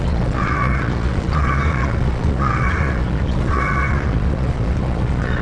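A crow cawing: four harsh caws about a second apart, then two more near the end, over a steady low background rumble.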